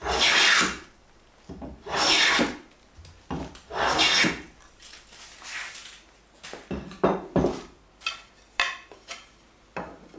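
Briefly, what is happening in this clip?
Hand plane fitted with a heavily cambered iron taking long, rasping strokes along a rough-sawn board face, stock removal.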